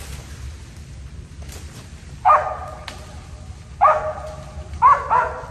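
Squirrel-hunting dog barking: four short, sharp barks, the first about halfway through and the last two close together near the end.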